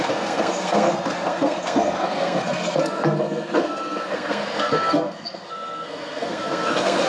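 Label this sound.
reversing alarm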